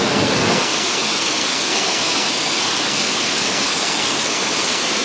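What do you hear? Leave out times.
Small stream of spring water tumbling over rocks in a little cascade: a steady rush of water.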